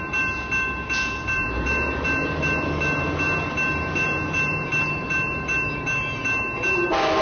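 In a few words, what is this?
train horn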